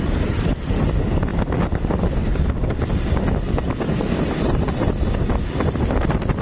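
Steady wind buffeting the microphone of a phone carried on a moving vehicle, with heavy low rumble, as it travels along a rough road.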